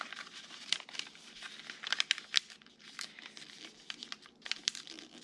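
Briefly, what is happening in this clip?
Sheet of paper rustling and crackling as it is folded by hand and the crease pressed flat, with many sharp crinkles.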